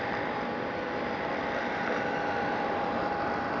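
Steady background hiss and hum with a faint, unchanging high tone running through it: the room or recording noise of a talk, with no one speaking.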